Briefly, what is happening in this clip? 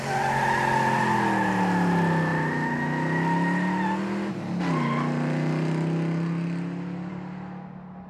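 Car engine revving hard, its pitch sinking and climbing again.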